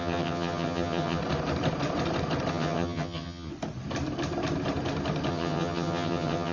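Janome MC10000 sewing machine running, its needle stitching a lengthened top stitch in a fast, even chatter; it eases off briefly about three and a half seconds in, then picks up again.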